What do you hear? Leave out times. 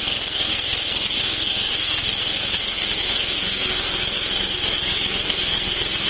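Dry coffee huller running while it strips the husk from dried coffee beans: a steady, unbroken grinding and rushing noise with a strong high hiss.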